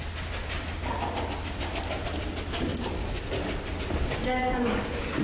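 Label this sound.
dog sniffing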